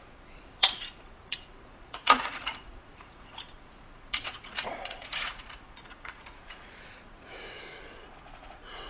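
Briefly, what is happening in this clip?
A person eating ramen noodle soup: loud slurps of noodles and broth from a ladle, with chewing and scattered sharp clicks of a metal ladle and chopsticks against the pot and bowl.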